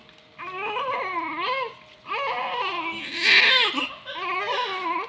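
Newborn baby crying: four wailing cries, each about a second long with short breaths between, the second rising to a loud, shrill peak in the middle.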